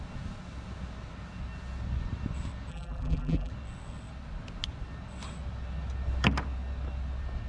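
Cordless drill-driver run in a few short bursts, each with a faint high whine, and tools clicking on the metal work table, with the sharpest click about six seconds in. A steady low rumble runs underneath.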